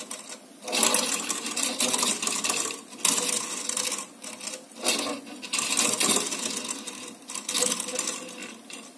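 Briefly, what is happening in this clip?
Metal ball rolling and rattling on the clear plate of a servo-tilted ball-and-plate balancer, mixed with the whir of the servo motors.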